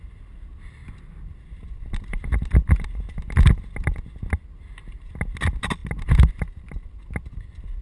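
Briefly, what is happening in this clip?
Mountain bike riding over a rocky dirt trail, with a steady low rumble.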